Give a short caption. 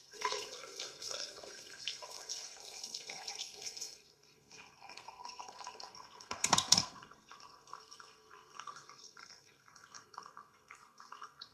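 Water from a bathroom tap running into the sink, with intermittent splashing as the mouth is rinsed after brushing teeth.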